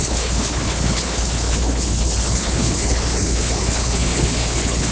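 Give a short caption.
Chickpea thresher running steadily: a loud, even mechanical drone with a hiss over it as the machine threshes and throws out grain.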